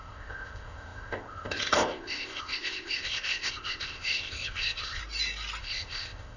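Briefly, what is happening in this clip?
Flat steel spatula scraping and stirring mustard seeds across a metal uruli pan in hot coconut oil as the seeds start to splutter.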